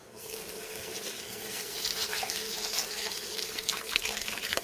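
Kitchen tap running into a bowl as rice is rinsed under it, a steady hiss of water with a faint steady tone, starting about half a second in, with a few small clicks from the grains and bowl.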